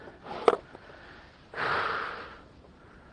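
A person's sharp breath out, close to the microphone, about one and a half seconds in, swelling quickly and fading over most of a second. A short light knock comes about half a second in.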